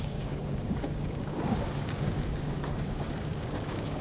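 Steady wind and water noise around a small open fishing boat, with a low steady hum underneath and a few faint clicks.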